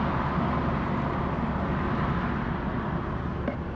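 Steady rushing noise and low rumble inside a vehicle's cab with the engine running, and a couple of sharp clicks near the end as the camera is turned.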